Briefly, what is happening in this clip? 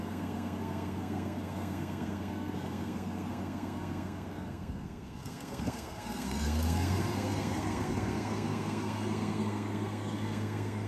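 1997 Panien PR265.10E 4x4 sander truck's diesel engine running steadily.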